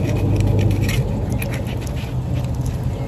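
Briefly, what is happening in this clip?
Knife and hand work on a mahi being skinned and filleted: small scraping and clicking sounds over a steady low hum.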